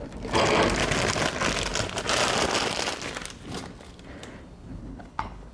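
Thin clear plastic bag crinkling and crumpling as it is pulled off a new brake master cylinder clamped in a bench vise, busiest in the first half and tapering off. One sharp click near the end.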